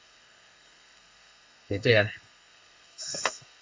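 A man's voice says a short phrase about halfway through, and a brief hiss follows near the end. Otherwise there is only a faint steady room hiss.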